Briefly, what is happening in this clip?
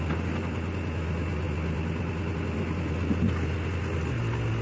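Ford 420 backhoe's engine running steadily while it digs a trench, its pitch stepping up and back down several times as it works. A few sharp knocks sound over it.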